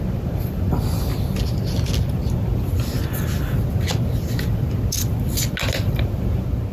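A handful of light clicks and taps from small 3D-printed plastic oil drums and relay boxes being set down on a paper-covered work surface, the sharpest a quick pair about five and a half seconds in, over a low steady hum.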